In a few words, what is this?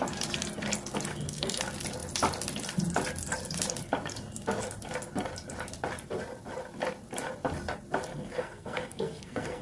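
frying pan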